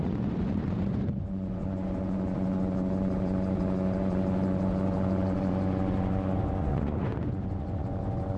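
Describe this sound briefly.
Gyroplane engine running at a steady pitch in flight, heard from on board.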